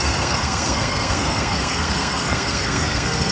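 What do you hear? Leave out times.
Crickets chirping steadily with a faint low rumble.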